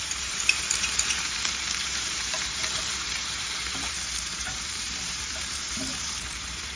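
Soybean sprouts and Spam slices sizzling steadily in a hot cast iron grill pan, just after a watered-down slurry has gone in. Chopsticks stir and toss the sprouts, and a few crackling pops come in the first second or so.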